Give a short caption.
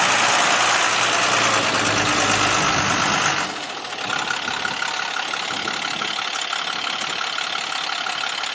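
A forest fire truck's diesel engine runs under a steady hiss, with several abrupt cuts in the sound.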